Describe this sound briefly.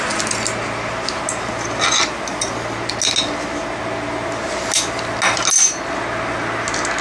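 Small steel parts of a hand-built bicycle rear derailleur clinking and clicking together as they are handled and turned with a spanner: irregular sharp metallic clicks.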